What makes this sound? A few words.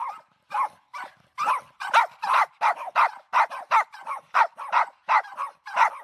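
dog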